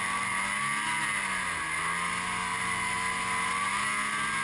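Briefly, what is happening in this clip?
Snowmobile engine running while riding, with heavy wind rush over the microphone; the engine pitch rises and falls with the throttle.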